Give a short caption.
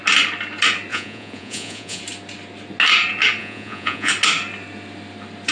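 Metal parts of a Powerfix angle grinder stand clinking and knocking as they are fitted together by hand: about a dozen sharp clinks, some with a short metallic ring.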